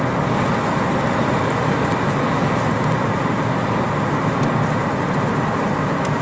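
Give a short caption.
Steady road and engine noise inside a car's cabin as it drives along a snow-covered highway, with a low hum underneath.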